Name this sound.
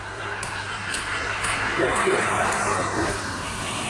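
animal call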